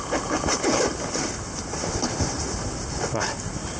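Rummaging among small items in a small tin kit while searching for a phone charger: scattered light clicks and rustles of things being moved and handled.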